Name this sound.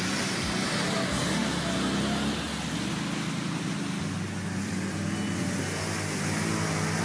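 ATV engine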